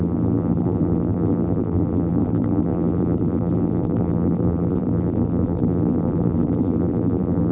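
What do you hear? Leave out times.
Cabin noise of an Airbus A320neo on approach with flaps extended, heard from a window seat by the wing. It is a steady rush of airflow over the airframe mixed with its Pratt & Whitney PW1100G geared turbofans running, with a constant mid-pitched hum through it.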